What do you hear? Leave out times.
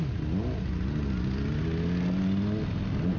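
Motorcycle engine running on the road.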